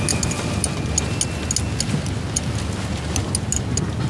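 Abacus beads being flicked along their rods, sharp irregular clicks a few at a time.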